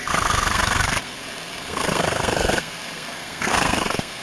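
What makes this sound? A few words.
baby birds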